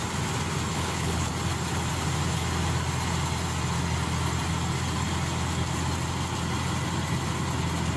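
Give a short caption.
GreenStar crawler combine harvester running steadily as it harvests rice, its engine and threshing machinery making a constant hum.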